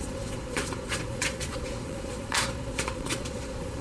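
Tarot cards handled and shuffled in the hand: a few soft card clicks, with one sharper snap about two and a half seconds in.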